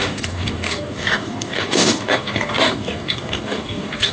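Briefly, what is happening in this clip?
Eating sounds: chopsticks and a white soup ladle clicking and scraping irregularly on a metal ramen pot and dishes, with wet slurps and chewing of noodles.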